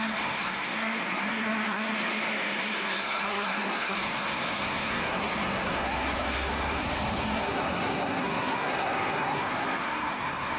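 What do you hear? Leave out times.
Electric eight-rotor multicopter camera drone spinning up and flying.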